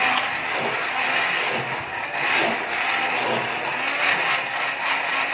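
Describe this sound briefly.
Electric hand blender running in a glass jug, puréeing soft-cooked rice with milk and banana; the motor's whine wavers up and down in pitch as the blade works through the thick mixture.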